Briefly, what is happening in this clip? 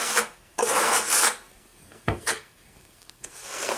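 Small steel trowel scraping thinset mortar onto the back wall of a shower niche, about a dozen scraping strokes with short pauses, burning in a thin skim coat.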